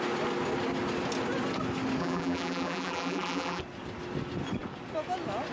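Jet airliner running on an airport apron: a loud, steady hum of several held tones over a rushing noise. It drops off suddenly about four seconds in to a quieter background with a few brief voices.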